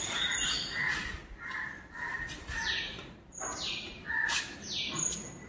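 Birds chirping and calling: many short repeated notes, with several quick downward-sweeping whistles.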